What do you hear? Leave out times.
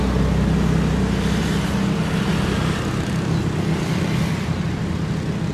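Boeing 737 jet engines running at takeoff thrust during the takeoff roll: a steady rushing noise over a low hum, easing slightly in loudness.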